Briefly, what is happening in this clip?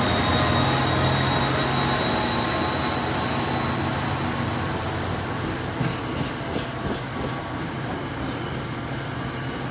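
Diesel-hauled commuter train pulling out and gathering speed: the locomotive's engine runs under load with a whine that rises slowly in pitch as the train accelerates.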